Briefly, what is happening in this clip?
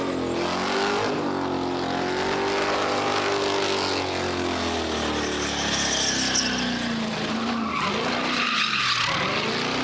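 A car engine revving hard with its tires squealing and skidding, as in donuts or a burnout.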